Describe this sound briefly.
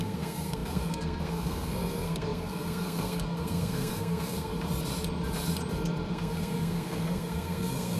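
Airbrush painting setup running: a steady motor hum under the airy hiss of paint being sprayed.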